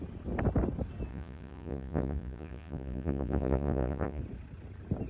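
Choppy water splashing and rushing against a moving boat's hull in irregular surges, with wind buffeting the microphone and a low steady hum underneath.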